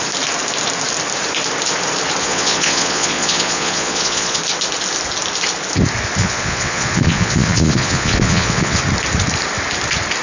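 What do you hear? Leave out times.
Heavy rain falling on paving and trees: a steady hiss dotted with many sharp drop splashes.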